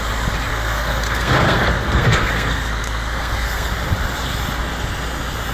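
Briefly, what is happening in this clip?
Terex backhoe loader's diesel engine running steadily while the backhoe arm digs soil, with scattered clanks and scrapes of the bucket in earth and stones.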